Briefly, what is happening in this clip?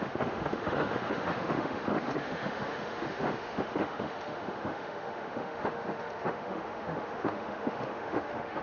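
Road and engine noise heard from inside a moving car, with scattered short knocks and rattles.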